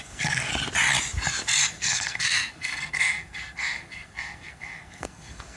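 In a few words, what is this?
dog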